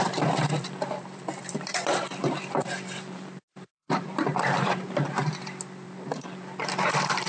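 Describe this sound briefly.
Cardboard card box being opened by hand and its foil-wrapped card packs pulled out and set down on a table: irregular rustling, scraping and light taps.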